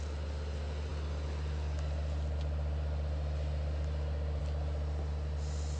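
A large engine idling: a steady, unchanging low drone.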